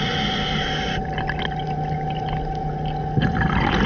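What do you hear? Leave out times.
Scuba diver breathing through a regulator underwater: a hissing inhale.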